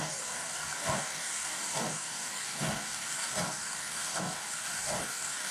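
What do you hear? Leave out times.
GWR 57xx 0-6-0 pannier tank 5764 pulling away with a passenger train.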